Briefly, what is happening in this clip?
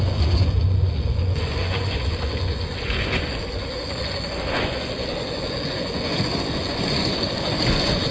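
Axial SCX10 II 1/10-scale RC rock crawler driving over rocks: its small electric motor and gearbox whine steadily.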